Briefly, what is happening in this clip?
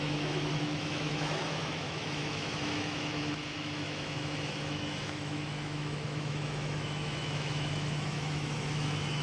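Rubber extrusion and microwave vulcanization production line running.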